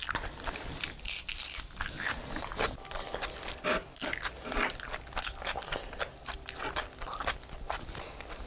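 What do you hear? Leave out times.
Close-miked ASMR eating: a person chewing and biting chicken curry and fufu with a full mouth. Many sharp, irregular clicks and smacks follow one another without a pause.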